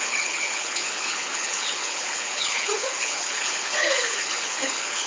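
Steady outdoor background hiss, with a few faint short chirps and a brief falling call about three and a half seconds in.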